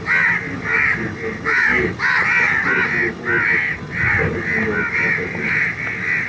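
Black kite giving a steady run of short, sharp calls, about three a second, with the loudest one about one and a half seconds in: the distress calls of a frightened, injured kite being caught by hand.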